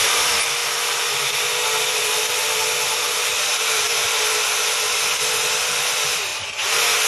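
Angle grinder running steadily with its disc working against pallet wood, a dense abrasive noise over a constant motor whine. It starts abruptly just after the beginning and dips briefly about six and a half seconds in.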